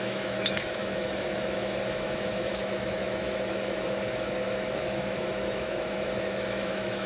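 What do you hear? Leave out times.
A few light clicks of wax crayons being set down on and picked up from a wooden table.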